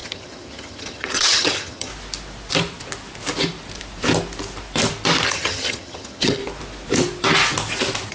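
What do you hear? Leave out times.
Thick glittery slime being pressed, folded and poked by hand: irregular sticky pops, clicks and crackles as it stretches and air pockets burst, with a few louder squelches.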